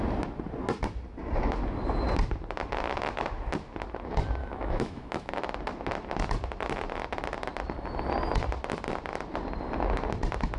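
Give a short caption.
Aerial fireworks display.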